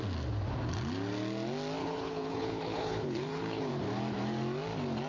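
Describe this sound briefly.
Lifted mud-bog trucks' engines revving hard through a mud pit, the pitch swinging up and down again and again as the throttle is worked, over a low rough rumble.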